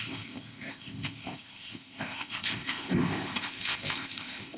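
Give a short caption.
Food-preparation handling sounds: scattered light clicks and rustles of gloved hands working with bowls and food.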